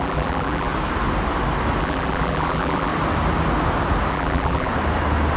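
Steady road traffic noise: a continuous rush of passing vehicles over a low rumble, with no single event standing out.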